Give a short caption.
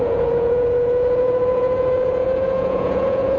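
MCW Metrobus double-decker bus under way, its Gardner diesel engine running, with a prominent differential whine.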